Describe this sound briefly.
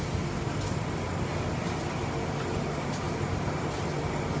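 Bombardier Innovia APM 100 light-rail car running along its guideway, heard from inside the car: a steady, even low hum and rumble with no change in speed.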